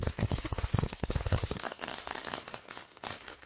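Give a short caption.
Ground fountain firework spraying sparks, its crackle effect popping in a dense, rapid string of small sharp cracks.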